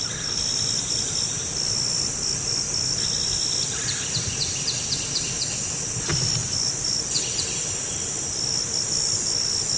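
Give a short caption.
Insect chorus: a steady high-pitched buzz with a rapid, even chirping pulse running through it. Shorter, lower trills come and go several times over it.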